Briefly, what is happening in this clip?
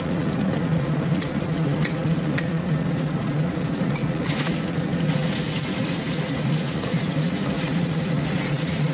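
Garlic and diced chicken frying in hot oil in a wok, stirred with a spatula: a steady sizzle with scattered scrapes and clicks of the spatula, over a constant low hum.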